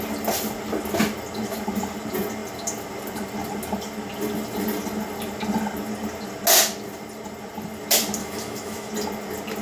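Water running quietly into a kitchen sink, with a sharp knock about six and a half seconds in and a lighter one a second and a half later.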